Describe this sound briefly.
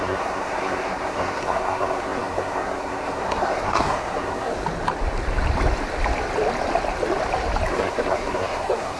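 River water rushing steadily over a flowing stretch.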